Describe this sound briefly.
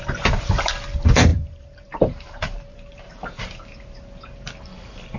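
Small-boat fishing sounds while a herring is reeled in.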